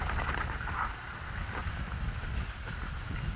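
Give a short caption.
Mountain bike rattling and clattering down a rough, rocky trail: tyres knocking over stones, with the chain and frame clattering under a low rumble.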